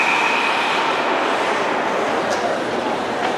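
Ice hockey referee's whistle blowing one steady high note for about a second near the start, stopping play. Underneath is a constant wash of arena noise from the crowd and skates on the ice.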